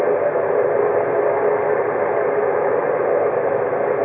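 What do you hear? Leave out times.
Boeing 787-9's twin turbofan engines at takeoff thrust during the takeoff roll.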